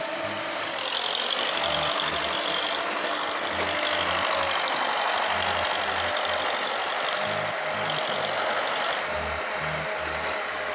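Ponsse forest machine's diesel engine and hydraulics running steadily at close range, with a steady whine over the engine noise.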